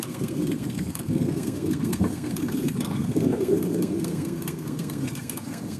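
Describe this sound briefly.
Bicycle being ridden: a continuous low, uneven rumble of tyres and rattling parts, with many small clicks.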